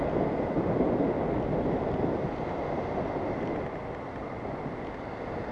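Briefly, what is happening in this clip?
Wind rushing over a cyclist's action camera microphone while riding in road traffic: a steady noisy rush that swells and eases, with vehicle noise underneath.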